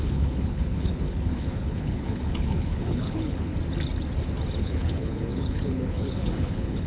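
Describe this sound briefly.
Steady low rumble of wind buffeting the microphone outdoors.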